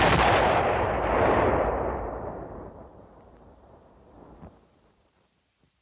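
Detonation of a nitromethane tunnel-destruction charge, pumped into plastic tubing along an earthen tunnel and fired by blasting machine: a sudden heavy blast that swells again about one and a half seconds in, then rumbles away over several seconds as the tunnel collapses along its length.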